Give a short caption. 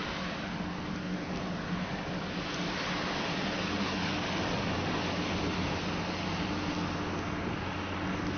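Blizzard wind buffeting the microphone.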